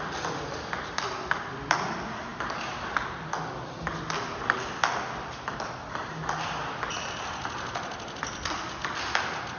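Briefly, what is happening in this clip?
Table tennis rally.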